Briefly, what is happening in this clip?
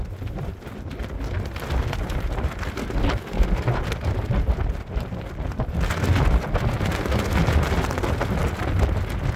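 Very high wind gusting hard, buffeting the microphone with a loud rumbling roar that rises and falls from gust to gust.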